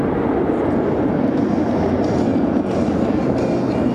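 Jet engines of a Blue Angels formation of F/A-18 Super Hornets climbing away overhead: a loud, steady, deep rumble.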